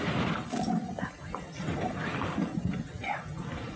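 Two people talking quietly and whispering close to a clip-on microphone, with soft, irregular bumps.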